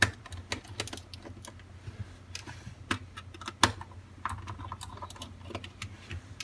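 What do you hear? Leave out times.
Irregular small clicks and taps from handling a Kato HO turnout and undoing the tiny screws of its bottom cover with a precision screwdriver, the loose screws being set down one by one, over a faint steady hum.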